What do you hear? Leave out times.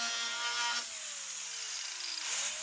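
Small Dremel power saw running, its motor whining steadily as the blade cuts through the plastic of a 5-gallon bucket, with a rasping cutting hiss.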